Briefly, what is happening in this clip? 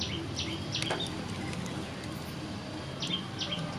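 Small birds chirping.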